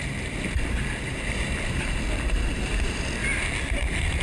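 Water rushing and churning alongside a fishing boat's hull over a low steady rumble, with a dull knock about a second in and another near four seconds.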